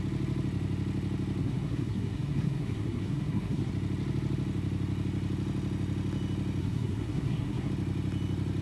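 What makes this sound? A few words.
motorcycle engine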